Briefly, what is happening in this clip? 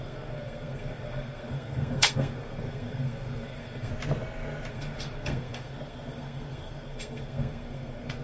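Berlin tram running along street track, heard from the driver's cab: a steady low drive hum with scattered sharp clicks and knocks.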